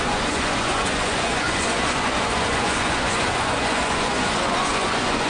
City of Sunderland - The City of Sunderland
A short, general day-in-the-life summary of a bustling, excited, active afternoon in and around the City of Sunderland.